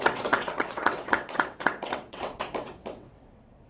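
Hand clapping at a steady pace of about four claps a second, stopping about three seconds in.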